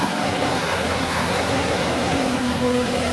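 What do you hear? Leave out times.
Bobcat compact track loader's diesel engine running steadily under a hydraulic whine that dips and returns as the loader lifts and carries hay bales on its forks.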